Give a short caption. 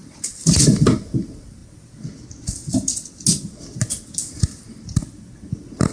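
A kitten pouncing and batting at a feather wand toy on a hardwood floor: scattered light taps, scuffs and rustles at an irregular pace.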